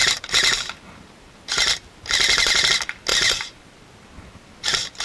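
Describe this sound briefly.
Airsoft AK firing on full auto in about a dozen bursts of rapid shots.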